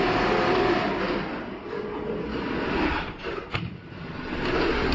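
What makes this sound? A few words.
machinery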